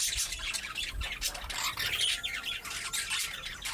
Soundscapes > Nature
pássaros - birds
som de pássaros. sound of birds. Recorded on Thursday, April 25th, around 15:30 pm, with a cellphone microphone in the outdoors (mild weather conditions, with no to little wind), less than a meter away from the source.
field-recording, birds, nature